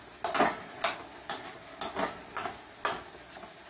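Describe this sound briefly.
A wooden spoon working ground meat moistened with wine in a ceramic bowl.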